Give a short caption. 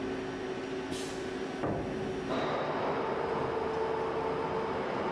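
CNC deep hole drilling machine running with a steady mechanical hum from its motors and pumps. Several sharp knocks and clanks are heard.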